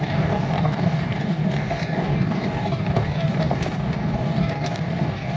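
Road bike climbing slowly on a rough, leaf-strewn lane, picked up by a bike-mounted camera: a steady low rumble of tyres on the road surface and frame vibration, with scattered small ticks.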